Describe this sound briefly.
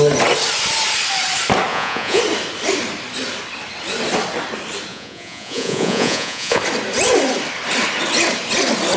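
Radio-controlled monster truck driving on a concrete floor: its electric motor whines as the throttle is worked, tyres scrub on the concrete, and there are a few sharp knocks, with people's voices in the background.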